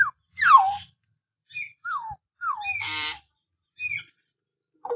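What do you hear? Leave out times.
Bornean hill myna calling in short separate bursts: loud whistles, sliding notes and harsh squawks.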